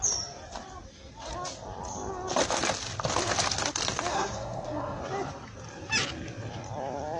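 A sack rustling and crackling as it is handled, loudest about two and a half seconds in, with a young animal's short wavering cries around four and a half seconds in and again near the end.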